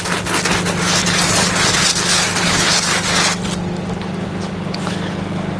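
A crackling rustle for about the first three and a half seconds, then a softer hiss, over a steady low hum.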